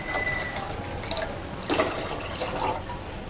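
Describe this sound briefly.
Milk pouring in a thin stream into a bowl of beaten egg yolks and butter.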